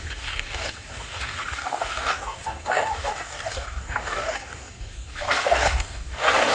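Water sloshing and splashing around a person wading waist-deep through a muddy canal, in a series of irregular surges with the loudest two near the end.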